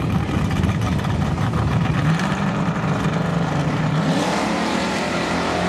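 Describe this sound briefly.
Drag car's engine held at the starting line.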